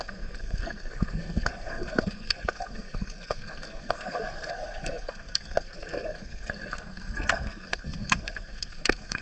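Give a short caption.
Water gurgling and sloshing around a camera underwater, with scattered sharp clicks and crackles.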